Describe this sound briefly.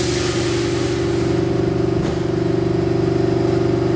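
Stockholm metro C6 train standing at a platform, heard from inside the car. A falling whine as it comes to a stop, a few knocks.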